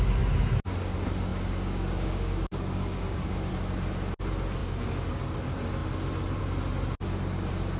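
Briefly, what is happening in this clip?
Fishing boat's diesel engine running steadily under way, a low even drone with the rush of the boat through the water.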